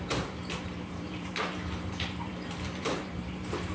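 Aquarium water splashing and sloshing, with light knocks, about five short bursts, as bagged fish are set in the tank to float for acclimation. A steady low hum runs underneath.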